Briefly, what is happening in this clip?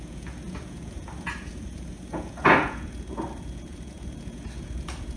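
Scattered clicks and knocks of hair clippers and attachments being handled on a hard counter.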